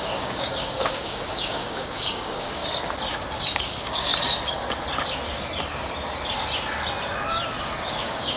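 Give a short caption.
Small birds chirping steadily in the background.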